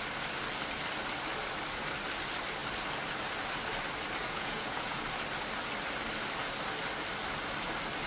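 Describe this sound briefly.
Steady rain falling, a continuous even hiss with no let-up or thunder.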